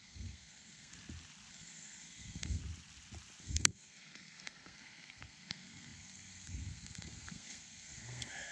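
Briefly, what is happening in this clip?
Light rain falling on the pond and around the microphone: a steady hiss broken by scattered sharp ticks, with irregular low bumps throughout.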